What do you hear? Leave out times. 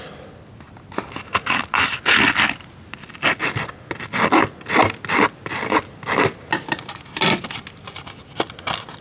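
An open scissor blade scraped along the edge of a paper panel in quick rasping strokes, roughing up the edge to give it a ragged, aged look.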